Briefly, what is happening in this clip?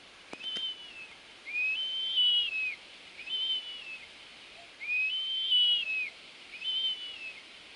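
Animal calls.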